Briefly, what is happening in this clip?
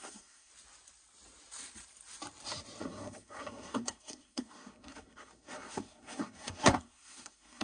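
Stacked flat boxes being handled and shifted on a shelf: rubbing and scraping with irregular knocks.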